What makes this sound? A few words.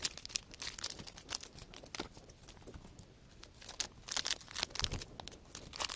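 plastic wrap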